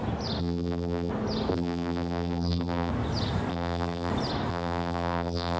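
A bird repeating a short, high, falling chirp about once a second, over steady background noise.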